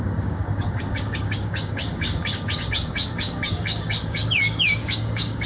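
A bird calling in a rapid series of short, high chirps, about five a second, starting about a second in and running on past the end, with two short whistled notes slipped in near five seconds. A steady low hum sits underneath.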